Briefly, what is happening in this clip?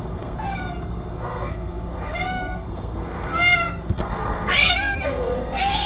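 Cat meowing.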